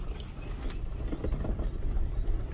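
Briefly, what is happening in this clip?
Toyota FJ Cruiser's 4.0-litre V6 running at low speed on a rough dirt track, heard from inside the cabin as a steady low drone.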